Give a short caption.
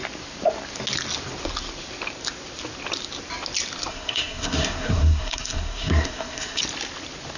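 Close-miked chewing of crispy Korean fried chicken: soft crunches and wet mouth sounds.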